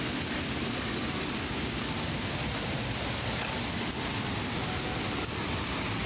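Water pouring from a dam swollen by the previous evening's rain: a loud, steady rush of water.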